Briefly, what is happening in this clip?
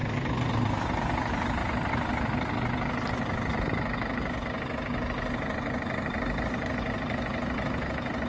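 Diesel engine of a Kia Granbird tour coach idling steadily, heard close to the bus.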